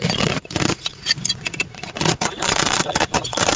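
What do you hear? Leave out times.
Small metal clicks, taps and scraping from hand work on a car's rear drum brake, as brake shoes and springs are worked into place on the backing plate with a screwdriver during a brake-shoe replacement.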